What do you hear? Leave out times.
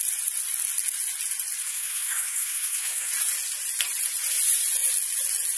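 Chilli-egg sauce sizzling steadily in a hot non-stick frying pan as a metal spoon stirs it, with a few light clicks of the spoon against the pan. A little water has just gone in to loosen it into a gravy.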